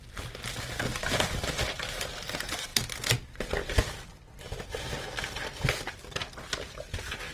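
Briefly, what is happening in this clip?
A padded paper mailer and clear plastic packaging crinkling and rustling as the mailer is opened and the packaged item is pulled out, in irregular crackly bursts.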